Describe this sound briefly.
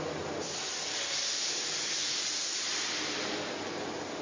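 Automatic hole-drilling machine for plastic pipe running.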